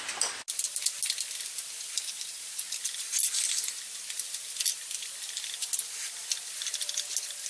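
Small metal clicks, taps and rattles of bolts, a hex key and the aluminium housing of an outboard motor being handled and pressed into place while its screw holes are lined up, with a louder clack about three seconds in.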